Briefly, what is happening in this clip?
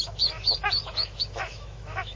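Yellow-billed duck ducklings peeping.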